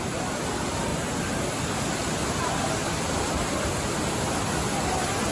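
Steady loud rush of a rain-swollen waterfall and the stream running over rocks below it.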